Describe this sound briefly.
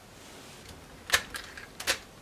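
Plastic Lego Technic parts clicking and snapping as they are pressed and fitted together by hand, in irregular sharp clicks.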